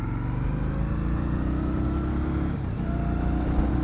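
2020 Indian Scout's 1133 cc V-twin engine accelerating hard through the gears: its pitch climbs, drops with an upshift a little under three seconds in, then climbs again.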